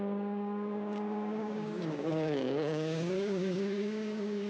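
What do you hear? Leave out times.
2018 World Rally Cars' 1.6-litre turbocharged four-cylinder engines under hard acceleration on a tarmac stage. The pitch climbs in quick steps through the upshifts, and several times it drops through braking downshifts with throttle blips, as one car after another passes.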